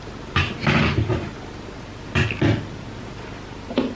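Handling noise: a few sudden knocks and clatters as objects are picked up and set down, one a little under a second in, two close together about two and a half seconds in, and a small one near the end.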